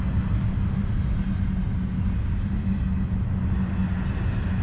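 Double-stack intermodal well cars of a freight train rolling past close by: a steady, loud rumble of steel wheels on rail.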